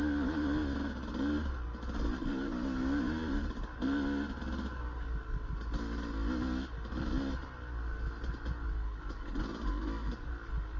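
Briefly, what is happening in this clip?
Dirt bike engine revving up and dropping back again and again as the rider works the throttle, over a steady low rumble, with a few short knocks.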